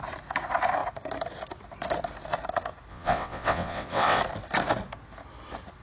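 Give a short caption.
Model helicopter canopy being fitted over the frame by hand: a series of clicks, taps and scrapes.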